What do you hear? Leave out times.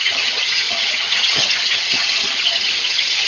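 Bathroom sink tap running, water splashing into the basin.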